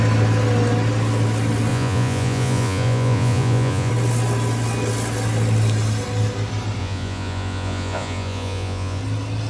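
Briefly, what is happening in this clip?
A diesel dump truck drives slowly past close by.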